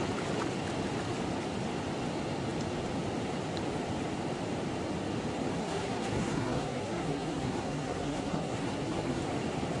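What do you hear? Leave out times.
River water flowing steadily, an even rushing noise.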